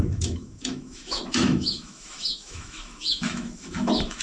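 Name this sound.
kettle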